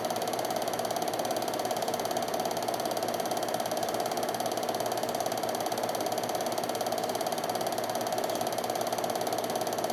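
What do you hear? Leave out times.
Home-movie film projector running, a steady, unchanging mechanical sound with no other sound on top.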